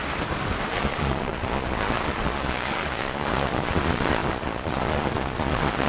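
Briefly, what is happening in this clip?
Wind rushing over a motorcycle rider's helmet-mounted camera at road speed, a dense steady roar.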